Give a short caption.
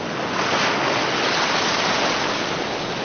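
Ocean surf.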